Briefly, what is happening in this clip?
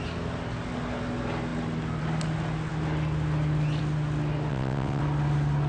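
An engine runs steadily in the background.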